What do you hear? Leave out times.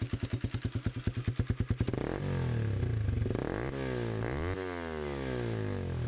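A Honda CBR 150R's single-cylinder 150 cc four-stroke engine, heard through an NJT Racing stainless tri-oval slip-on exhaust with its DB killer baffle fitted. It idles with an even, chopping pulse.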